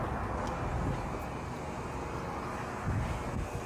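Steady, noisy background ambience of a handheld on-location recording, with a few brief low thuds about three seconds in.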